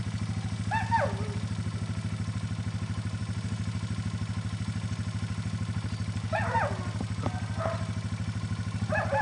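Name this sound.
puppy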